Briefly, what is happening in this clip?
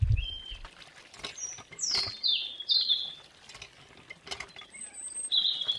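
Birds chirping in quick, varied high calls.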